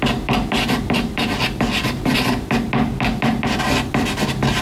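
Chalk writing on a blackboard: a quick, irregular run of short scratching strokes and taps, several a second, as letters are drawn.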